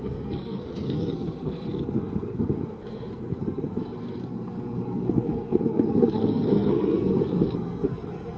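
Steel hyper coaster train running along its track, heard from off the ride as a low, noisy rumble that swells and is loudest from about five to seven seconds in, with faint higher sounds coming and going above it.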